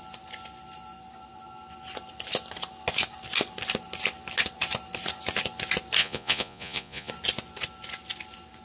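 A deck of tarot cards being shuffled by hand: a run of sharp card slaps, about three or four a second, starting about one and a half seconds in.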